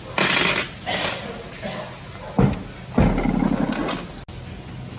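Clatter of a partly reassembled two-stroke chainsaw body being handled on a workbench: a scraping rattle about half a second in, then two sharp knocks a little over half a second apart near the middle, the second followed by a short rattle.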